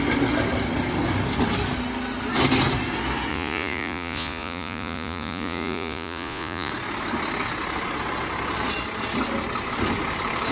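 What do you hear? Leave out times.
Automated side-loader garbage truck working a recycling pickup.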